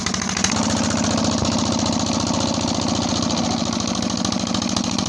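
Single-cylinder Peter (Petter-type) diesel engine running steadily with even firing beats, a little louder from about half a second in. It runs on a newly fitted injector nozzle and fuel-pump plunger.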